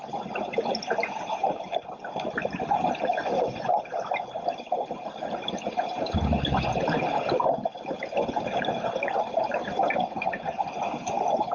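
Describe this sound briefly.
Underwater sound picked up through a dive camera's housing: a steady, dense crackle of tiny clicks.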